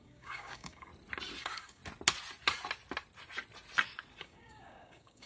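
A plastic toy makeup palette being handled at a table: an irregular run of light clicks, taps and rustles as its parts are moved and picked at, for about four seconds before it settles down.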